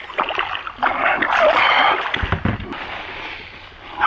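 Water splashing as a hooked smallmouth bass is lifted by hand out of the river into a kayak, loudest from about one to two and a half seconds in, followed by a couple of dull thumps.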